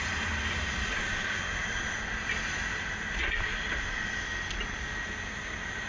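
Rear-mount grapple truck's hydraulic system running steadily, with a constant whine and hiss over a low engine rumble as the boom and grapple are worked from the joysticks. It is warmed up and running smoothly. A few brief squeaks or clicks cut through, the loudest about three seconds in.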